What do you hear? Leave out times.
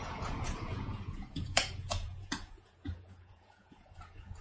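Sharp plastic clicks as the plastic cover over a Mac Mini's heat pipes is pried loose by hand.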